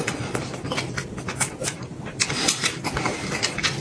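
Close-up eating sounds of a man slurping and chewing noodles, with many irregular short clicks and smacks over a low steady hum.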